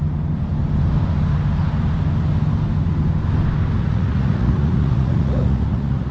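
Steady low rumble of road traffic with wind on the microphone. Near the end there are two short, high-pitched sounds that rise and fall.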